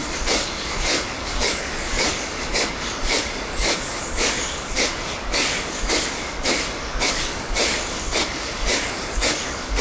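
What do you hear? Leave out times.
Kapalabhati breathing.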